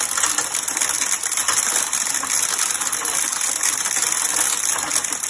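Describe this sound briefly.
Hand-cranked cast-iron corn sheller stripping the kernels off an ear of dried corn.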